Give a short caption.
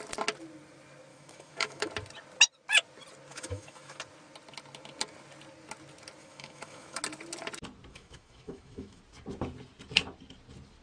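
Hands in nitrile gloves handling and prying apart an old corded drill's trigger switch and wiring: scattered small metal clicks, taps and scratching, with the rustle of the gloves.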